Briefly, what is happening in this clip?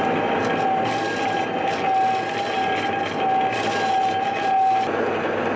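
Metal lathe parting off a steel cylinder, the ground parting tool in the cut.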